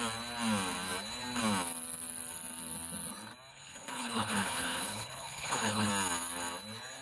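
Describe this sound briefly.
Parkside cordless oscillating multi-tool with a scraper blade, running as it scrapes paint off a painted wooden board.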